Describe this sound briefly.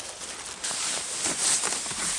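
Fabric backpack and padded winter clothes rustling and crackling as they are rummaged through and pulled out by hand, with scattered sharp clicks.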